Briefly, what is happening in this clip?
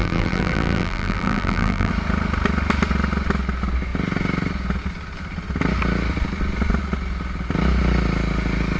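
Yamaha YZ450F dirt bike's single-cylinder four-stroke engine running at trail speed.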